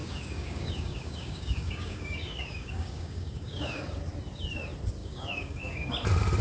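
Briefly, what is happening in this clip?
Small birds chirping repeatedly over a steady low rumble.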